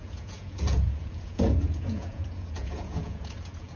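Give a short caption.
Handling noise as a painted wooden board is propped against an iron railing.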